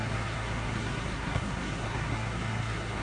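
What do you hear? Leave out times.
Gas engine of a Huskee hydraulic log splitter running steadily while firewood rounds are split, with a couple of faint knocks of wood.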